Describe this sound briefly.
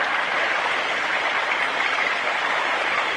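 A steady rushing noise like running water.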